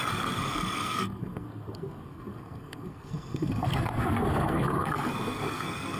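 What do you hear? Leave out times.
Scuba regulator breathing heard underwater: hissing inhalations alternating with rumbling, bubbling exhalations, several breaths in all.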